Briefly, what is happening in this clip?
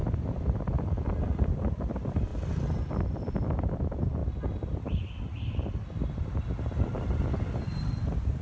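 Road noise from the back of a moving motor scooter in dense city traffic: the scooter's engine and passing motorbikes and cars under a heavy, buffeting rumble of wind on the microphone.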